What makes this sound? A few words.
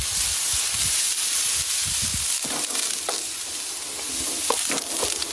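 grilling meat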